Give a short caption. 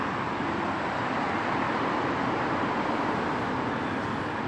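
Steady road traffic passing alongside.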